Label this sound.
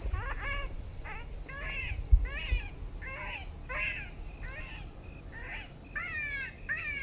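crow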